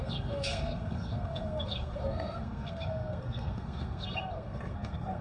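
A chorus of birds: a steady run of short, low cooing notes from doves, with scattered high chirps and tweets over them. One sharp click comes about two-thirds of half a second in.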